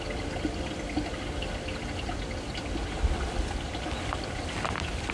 Soundscapes > Nature
Public alarm for midday in Magome, Japan. 17/1/25
publicaddress, alarm, Japanese, Town, midday, middayalarm, alert